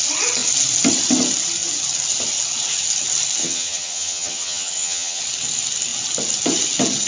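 Spice-coated eggplant slices shallow-frying in oil in a pan, with a steady sizzle. A few short knocks of a spatula turning the slices come a little over half a second in and again near the end.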